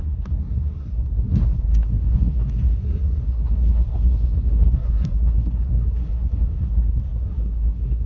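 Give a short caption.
A vehicle on the move.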